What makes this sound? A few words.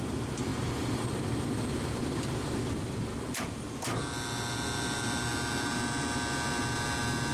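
contactor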